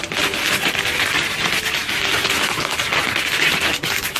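Plastic packaging crinkling and crackling as it is handled, a dense run of small crackles.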